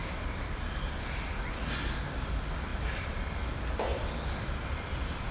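Steady outdoor noise of road traffic, with radio-controlled on-road cars running on the track, their motors a faint, brief high whine now and then. A short sharp sound comes about four seconds in.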